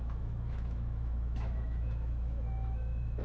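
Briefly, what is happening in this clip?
Steady low hum of a stopped electric commuter train, heard from inside the carriage.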